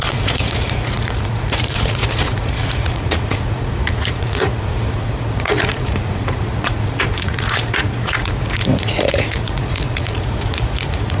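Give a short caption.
Small cardboard toy box and its wrapping being torn open and crinkled by hand: an irregular run of sharp crackles and short rips, over a steady low hum.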